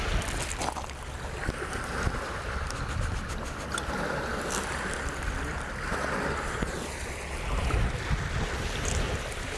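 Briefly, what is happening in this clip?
Small waves lapping at a pebble shore, with wind rumbling on the microphone.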